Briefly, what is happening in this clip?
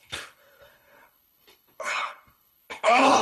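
A man retching and vomiting into a toilet.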